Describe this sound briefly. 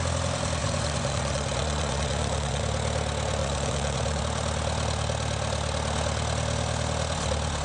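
Farmall A tractor's four-cylinder gasoline engine running steadily at low speed as the tractor drives slowly.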